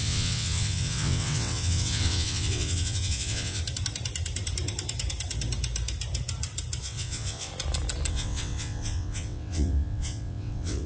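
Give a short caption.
Freewheel ratchet in the rear hub of an Element Ecosmo Z9 folding bike ticking as the raised rear wheel coasts.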